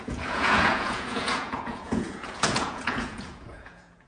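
A large sliding glass door panel being handled: a scraping rush in the first second and a half, then a few separate knocks and bumps of the frame against the framing and floor, dying away near the end.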